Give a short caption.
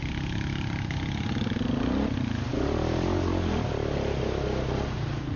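Honda utility ATV's single-cylinder four-stroke engine running under riding load, its pitch rising and falling as the throttle is worked on and off.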